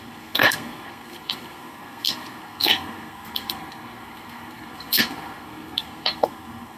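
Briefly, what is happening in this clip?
A deck of tarot cards being handled in the hands, with cards drawn and flicked out one by one. It makes a scattering of faint, irregular clicks and snaps.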